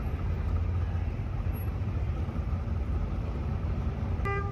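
A classic late-1960s-style pickup truck's engine rumbling steadily as it drives slowly past. A short, high beep sounds near the end.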